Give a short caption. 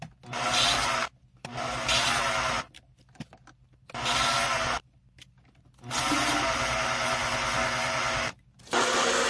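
Mini metal lathe running while it turns a brass bushing, heard in about six short stretches that start and stop abruptly with near-silent gaps between them.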